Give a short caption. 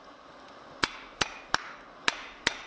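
Hammer blows on the red-hot twisted steel handle of a forged flux spoon laid on a wooden block over the anvil.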